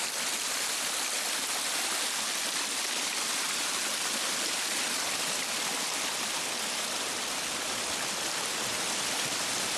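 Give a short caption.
Rainwater flood runoff rushing over the hillside in the rain: a steady, unbroken rush of water.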